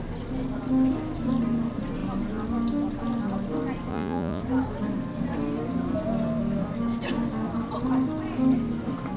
Eugenio Garza Sada, Cumbres del Campestre, León, Gto., Mexico - En la terraza de la cafetería PanPhila.
On the terrace of PanPhila coffee shop.
I made this recording on july 28th, 2022, at 7:16 p.m.
I used a Tascam DR-05X with its built-in microphones and a Tascam WS-11 windshield.
Original Recording:
Type: Stereo
Esta grabación la hice el 28 de julio 2022 a las 19:16 horas.
Guanajuato, México